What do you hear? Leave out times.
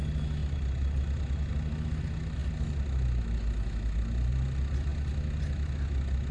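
Land Rover Discovery Td5's five-cylinder turbodiesel running at low revs off-road, its note shifting slightly, with scattered knocks.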